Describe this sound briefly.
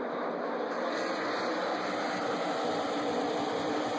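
A pack of NASCAR Sprint Cup V8 stock cars racing past at speed.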